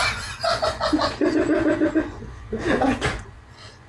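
A group of men laughing and chuckling in short, rapid bursts, dying down near the end.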